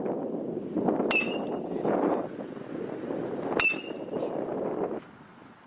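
Metal baseball bat hitting a baseball three times, about two and a half seconds apart, each a sharp ping with a short ring. A fainter knock follows each hit about half a second later.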